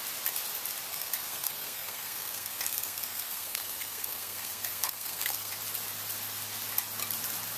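Steady rain falling: an even hiss with scattered drop ticks. A low steady hum sits beneath it from about a second in until near the end.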